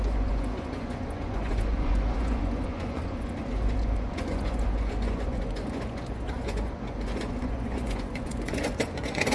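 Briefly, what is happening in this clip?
Steady low outdoor street rumble.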